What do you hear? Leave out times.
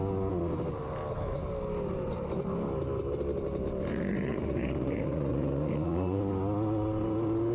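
Honda ATC250R three-wheeler's two-stroke single-cylinder engine racing on a motocross track, revving up and down over and over as the rider accelerates, shifts and backs off for corners and jumps.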